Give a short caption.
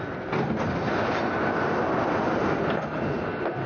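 Paris Métro MP05 rubber-tyred train running through a tunnel: steady running noise with a faint whine and a few sharp knocks.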